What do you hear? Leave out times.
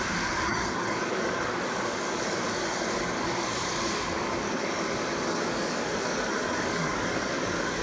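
Handheld hair dryer blowing steadily.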